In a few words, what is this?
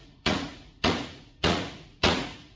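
hammer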